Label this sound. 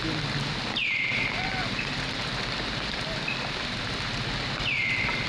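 animal call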